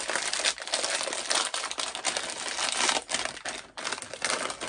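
A plastic bag of plantain chips crinkling and rustling as it is pulled open by hand.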